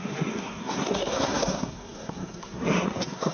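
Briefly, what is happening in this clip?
Water splashing and sloshing around a small boat, with scattered knocks and wind buffeting the microphone. A faint steady high-pitched whine sits behind it.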